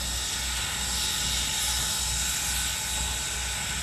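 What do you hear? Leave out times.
A Norfolk and Western No. 475 4-8-0 steam locomotive working slowly.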